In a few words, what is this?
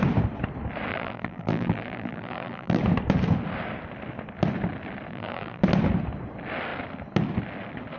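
fireworks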